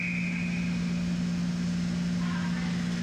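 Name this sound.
whistle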